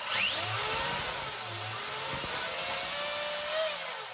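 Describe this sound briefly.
Castle 1721 brushless motor on a repaired Castle XLX2 ESC in an Arrma Infraction RC car, run up on the bench.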